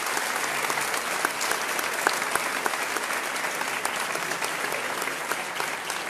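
Large audience applauding, the steady clapping of many hands.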